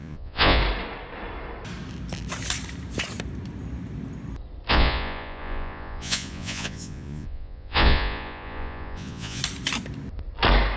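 Modified Nerf blaster firing ACC Gen3 short darts through a 3D-printed rifled muzzle attachment: four sharp shots, a few seconds apart. Lighter clicks come between the shots.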